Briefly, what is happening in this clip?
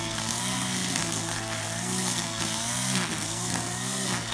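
Petrol string trimmer (brush cutter) running at high speed while mowing grass, its engine pitch wavering up and down as the cutting head sweeps through the grass.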